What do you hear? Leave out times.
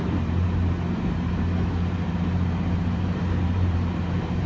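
Cabin noise of a KiHa 32 diesel railcar: the engine hums steadily with an even low drone.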